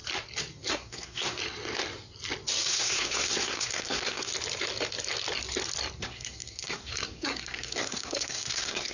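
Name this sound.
chewing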